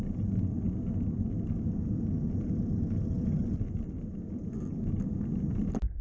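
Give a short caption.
Wind noise on a bike-mounted camera's microphone while cycling, mixed with the low noise of the surrounding traffic.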